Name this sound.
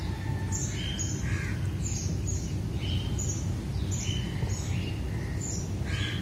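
bird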